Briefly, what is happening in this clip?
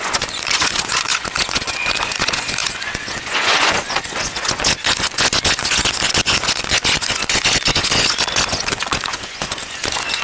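Sped-up sound of wood-framing work: a dense, rapid clatter of knocks and clicks from tools and lumber, with high squeaks running through it.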